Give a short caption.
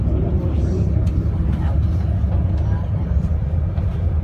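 Passenger boat's engine running with a steady low rumble, heard from inside the boat's cabin as it cruises along the river.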